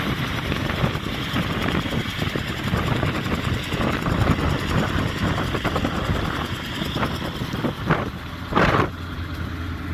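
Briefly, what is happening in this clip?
Wind buffeting the microphone in uneven gusts.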